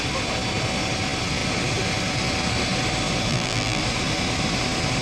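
Steady engine drone with a faint steady whine above it, from a truck-mounted crane's engine running.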